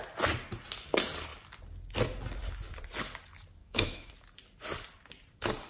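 Hands kneading and pressing a large mass of thick slime mixed with clay, giving a run of irregular squelches and sticky pops, the sharpest about three and a half seconds in.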